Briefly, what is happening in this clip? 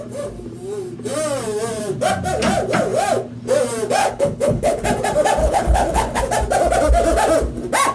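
A harmonica played as a wavering tune, its notes sliding up and down.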